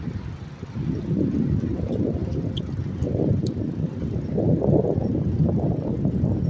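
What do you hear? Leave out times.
Riding noise from a moving bicycle: an uneven low rumble of wind buffeting the microphone, mixed with tyre noise, swelling and falling in gusts.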